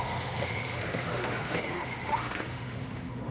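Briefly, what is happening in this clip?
Electric motors and geared drivetrains of RC scale crawler trucks whining, the pitch rising and falling as the throttle changes while they crawl over rocks and leaf litter.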